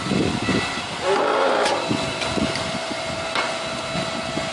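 Yardworks log splitter running with a steady hum while a split log is worked off the beam. A short burst of wood cracking and scraping comes about one and a half seconds in, and a sharp knock a little after the middle as a steel log hook is struck into the wood.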